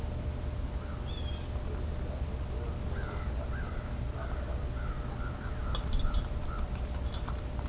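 Blue jays giving faint, harsh calls through the middle, then a quick cluster of sharp taps near the end as a bird works at the metal peanut feeder, over a steady low rumble.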